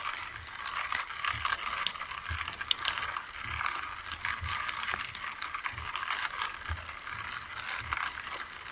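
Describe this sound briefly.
Rain falling: a steady hiss with many scattered sharp ticks of drops, and soft low thumps throughout.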